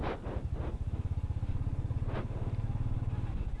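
Motorcycle engine running at low revs as the bike rolls slowly, a steady low beat of firing pulses.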